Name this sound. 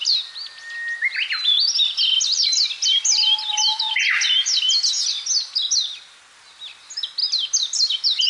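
animal chirping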